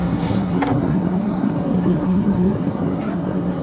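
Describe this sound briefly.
Outdoor harbour ambience.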